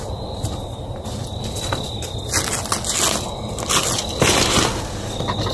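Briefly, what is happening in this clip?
Footsteps crunching through dry leaf litter, a scattering of soft, irregular steps and rustles, with a thin high insect trill that comes and goes behind them.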